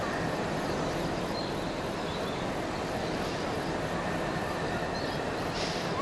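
A steady, loud rumbling noise with no clear pitch, unbroken throughout.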